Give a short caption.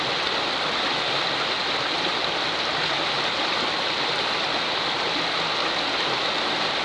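Water rushing over a river weir.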